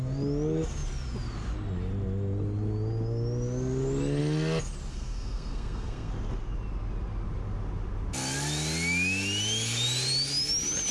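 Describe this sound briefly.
Mazda RX-7 FD twin-rotor rotary engine pulling hard through several gears. Its pitch climbs with each pull and drops at the shifts, and a single BorgWarner turbo adds a high whistle that rises and falls with boost.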